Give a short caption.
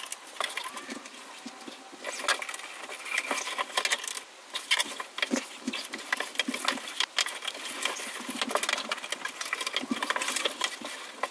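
Irregular clicking and rustling of small hard objects being handled.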